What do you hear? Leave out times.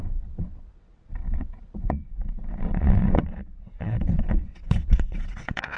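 Handling noise and wind rumble on an action camera's microphone as the camera is moved and set down: irregular rumbles with scattered knocks and scrapes.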